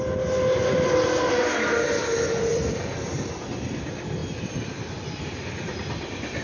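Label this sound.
freight train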